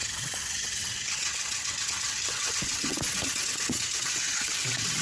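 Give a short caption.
Small electric motors of battery-powered Thomas & Friends toy engines running, the engines straining against each other on plastic track.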